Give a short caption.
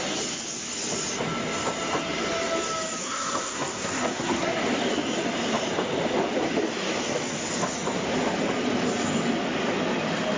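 A train running past at close range, its wheels clattering on the rails.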